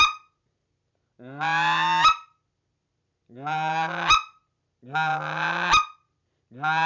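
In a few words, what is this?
goose call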